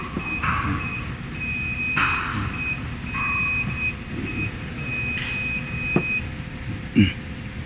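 Touchscreen control panel's buzzer on a vial filling and crimping machine beeping as its buttons are pressed: a string of high-pitched beeps of uneven length, some held for a second or more while a button is held down. The beeping stops about six and a half seconds in, and a short knock follows near the end.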